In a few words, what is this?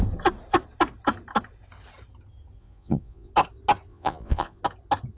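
man's voice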